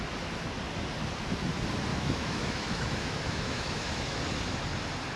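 A river in flood after heavy rain, the swollen water rushing with a steady, even noise. Wind buffets the microphone, giving a flickering low rumble.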